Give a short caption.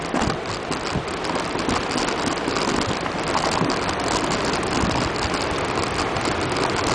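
Steady rushing, crackling noise of a bicycle rolling over a dirt and leaf-covered path, its tyres and frame rattling, mixed with the rush of a river running high in flood.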